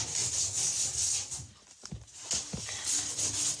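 Plastic hanger scraping the bottom of a bathtub in short rubbing strokes to lift soap scum, with a brief lull about halfway and a couple of light knocks after it.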